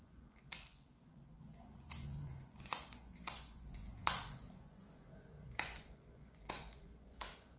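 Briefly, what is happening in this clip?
Small whittling knife slicing chips off a piece of branch wood: a string of irregular, crisp snicks as the blade cuts, over faint low handling noise.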